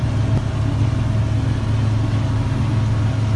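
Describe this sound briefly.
150 hp donkey engine on a trailed forage harvester running steadily under load while the forager chops grass and blows it up the spout, a loud, unchanging low drone.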